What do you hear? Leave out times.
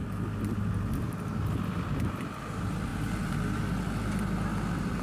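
Farm diesel engine running steadily at a constant speed, a low even drone.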